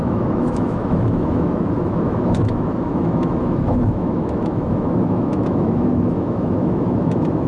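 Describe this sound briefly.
Steady road and engine noise heard inside the cabin of a Subaru Impreza Sport 1.6i-L with its FB16 flat-four engine, cruising at road speed.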